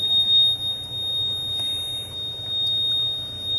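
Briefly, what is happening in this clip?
M939A1 truck's heater blower motor running on its low speed, a faint steady hum. A steady high-pitched tone runs over it.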